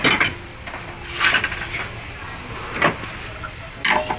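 Short metallic clinks and scrapes of a hand wrench, about a second apart, the last and sharpest with a brief ring as the wrench goes onto the camshaft sprocket bolt of a Suzuki F6A engine.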